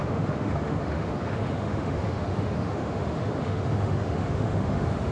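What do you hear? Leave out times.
Steady outdoor background noise picked up by the course microphones.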